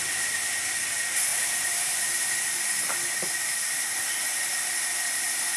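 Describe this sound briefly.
Sawmill band saw running and cutting a long log fed along its carriage: a steady hissing noise with a constant high whine, and a few faint knocks.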